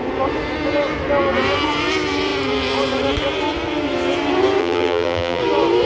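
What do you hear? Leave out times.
Kart cross buggy engines running at race speed, their pitch rising and falling continuously as the karts accelerate and lift around the dirt track.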